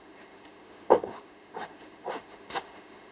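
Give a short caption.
A sneaker shifting on an artificial-grass mat: scattered light scuffs, rustles and small knocks.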